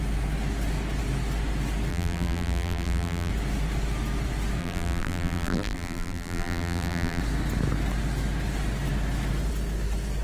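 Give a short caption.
Hyundai Porter II truck's engine idling steadily, first muffled from inside the cab.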